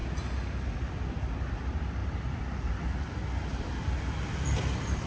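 Rainy street ambience: a steady low rumble with a hiss of rain above it, no single sound standing out.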